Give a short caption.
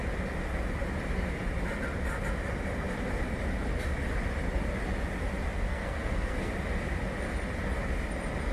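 Freight train of enclosed car-carrier wagons rolling past at speed: a steady rumble of wheels on rail.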